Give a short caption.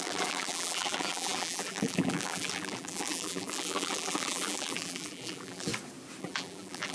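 Plastic mailer bag and plastic-sleeved sticker packs crinkling and rustling as the package is opened and its contents are handled.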